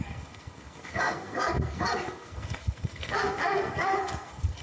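A dog barking in short yips, in two clusters: three about a second in, then four more from about three seconds. A dull thump comes just before two seconds in.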